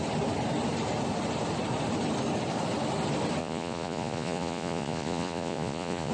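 A 1000 mm high-speed flexographic printing machine running, its plastic film web travelling over the rollers at about 72 metres a minute. It makes a steady, even mechanical noise.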